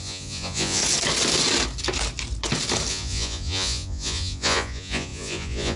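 Paper shopping bag used as gift wrap, crinkling and rustling as jute twine is drawn around the parcel and looped underneath it, with a few sharp crackles of the paper.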